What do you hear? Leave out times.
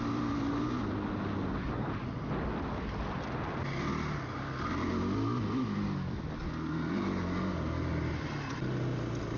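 Honda TRX450ER sport quad's single-cylinder four-stroke engine under hard riding, its note climbing through the revs, dropping back at each shift and easing off between pulls.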